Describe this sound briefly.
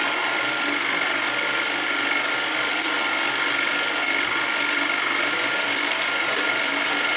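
KitchenAid tilt-head stand mixer running on low speed, its flat beater working boiled sweet potato and softened butter in a stainless steel bowl.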